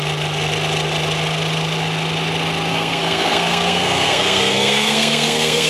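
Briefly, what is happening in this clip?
John Deere super/pro stock pulling tractor's turbocharged diesel engine at full power pulling the sled.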